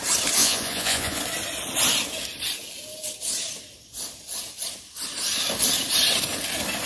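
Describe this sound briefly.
Arrma Talion RC truck with a 1700 kV brushless motor, driving across the yard. The motor and tyres make a noisy hiss that swells and drops several times as it speeds up and lets off.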